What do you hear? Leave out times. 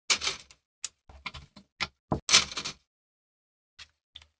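Small steel parts of an antique saw tooth setter (a spring, pins, a washer, a sleeve and a T-handled rod) being set down on a paper-covered wooden workbench: a string of separate clicks and light knocks.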